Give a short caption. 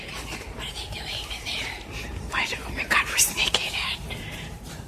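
Hushed whispering.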